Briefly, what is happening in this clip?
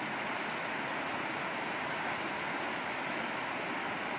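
Water pouring over a concrete dam spillway and running across the flooded apron below: a steady, unbroken rush.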